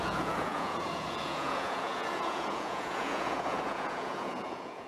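Diesel multiple unit passing close at speed: a loud rush of wheels on rail, with a tone that drops in pitch as it goes by. It fades away near the end.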